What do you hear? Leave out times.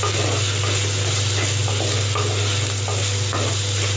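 Wooden spatula stirring and scraping shallots, garlic and tomato sautéing in a clay pot, with irregular knocks of the spatula against the pot over a steady frying sizzle and a low hum.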